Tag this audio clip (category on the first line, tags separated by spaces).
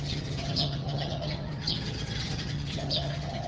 Soundscapes > Urban
Ambiance Ambience Asia Bali Birds Calm Countryside Free Indonesia Island Nature Town Travel Uluwatu